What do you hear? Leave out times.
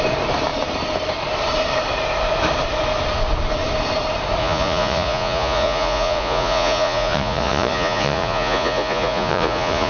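Electric-hauled freight train passing through a station at speed.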